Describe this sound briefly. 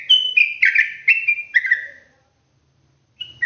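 Yellow-vented bulbul (trucukan) singing: rapid runs of loud, bubbly chirping notes, each note falling in pitch, broken by three short pauses.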